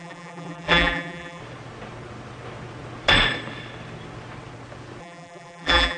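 Three sharp metallic knocks, about two and a half seconds apart, each ringing briefly like a hammer striking metal.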